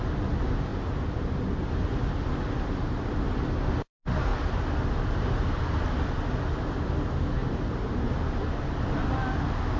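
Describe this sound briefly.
A ferry under way: a steady low rumble of its engine mixed with the rush of water churning in its wake.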